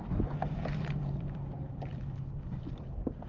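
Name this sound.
engine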